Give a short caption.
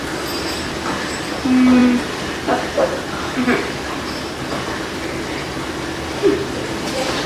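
Low room noise with faint, scattered mouth and handling sounds from biting and working an Oreo cookie.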